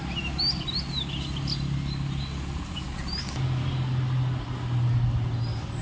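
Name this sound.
bird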